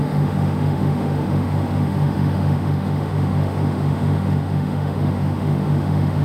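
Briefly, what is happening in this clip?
Split air conditioner's compressor running in heat mode with a steady low hum, its fan cut out because the high-side refrigerant pressure has risen too far.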